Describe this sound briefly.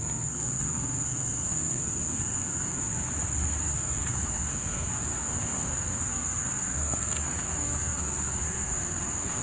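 Steady high-pitched insect trill, with a low rumble coming and going underneath.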